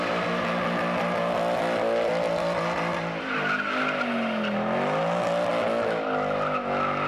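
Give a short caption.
Estate car doing smoky doughnuts: the engine is held at high revs with the driven tyres spinning and squealing.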